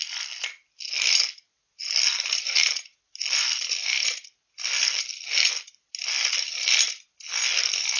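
Hand drill's gear wheel and pinion turning as its crank is wound, a faint gear noise that comes in about seven short spells roughly a second apart.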